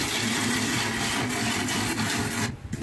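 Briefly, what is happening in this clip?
Wood lathe turning a large wooden blank while a turning gouge cuts it, shavings tearing off in a steady rough rattle. The sound breaks off briefly several times.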